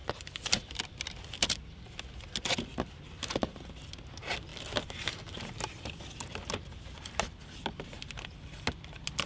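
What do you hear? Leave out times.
A cardboard box being handled and opened by hand: scattered sharp clicks, taps and scrapes of cardboard and its plastic carry handle.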